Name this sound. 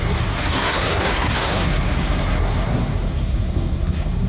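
waves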